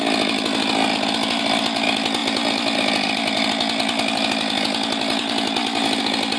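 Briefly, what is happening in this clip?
Stihl MS 462 two-stroke chainsaw running at idle.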